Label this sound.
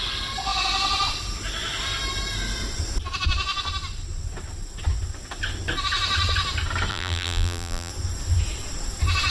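goat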